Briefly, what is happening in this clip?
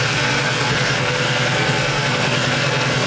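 Lister JK four-cylinder diesel engine of a 30 kW generator set running steadily, its low note shifting a few times before settling.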